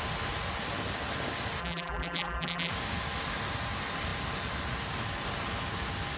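Flash-flood torrent of muddy water surging down a gully: a loud, steady rushing noise with a deep rumble underneath.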